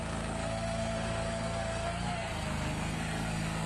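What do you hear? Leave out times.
2011 Toro Dingo TX427 mini skid steer loader's engine running steadily while the rubber-tracked machine drives around.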